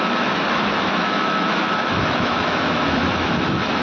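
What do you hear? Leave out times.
Steady roar of a steam boiler's forced-draught burner running, a Weishaupt Monarch, with a high whine and a lower hum held over the rush.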